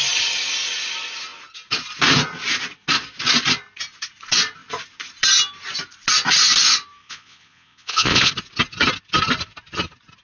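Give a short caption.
Hand-held angle grinder working along a strip clamped in a bench vise, its motor pitch wavering and dipping under load over a harsh grinding hiss.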